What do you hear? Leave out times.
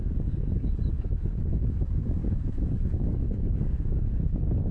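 Wind buffeting the microphone: a loud, gusting low rumble that swells and eases unevenly.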